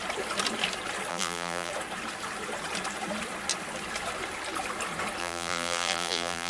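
Water trickling steadily, with faint scattered wet clicks from fingers working through the flesh of an opened pearl mussel as pearls are picked out.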